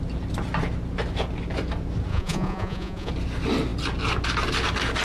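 Sheet of 220-grit sandpaper being handled and cut with scissors: scattered paper rustles, then a quick run of rasping cutting strokes near the end.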